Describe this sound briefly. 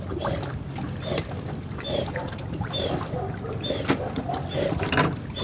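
Sea water sloshing and splashing against a yacht's stern.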